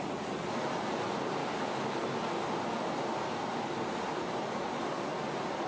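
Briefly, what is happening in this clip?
Rice mill machinery running, with a steady, even rushing noise as rice grain pours in a stream from the milling machine's outlet onto a heap.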